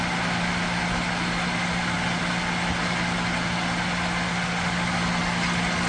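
Steady hum of a running fan motor over an even hiss, unchanging throughout.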